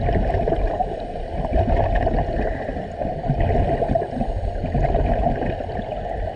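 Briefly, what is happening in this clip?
Underwater sound picked up through a camera's waterproof housing.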